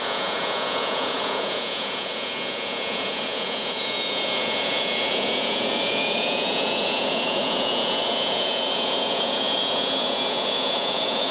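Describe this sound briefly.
Dassault Mirage fighters' SNECMA Atar turbojets running loud and steady at close range: a dense roar with a high whistling whine.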